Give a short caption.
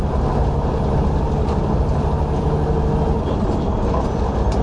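Semi-truck's diesel engine and road noise at highway speed.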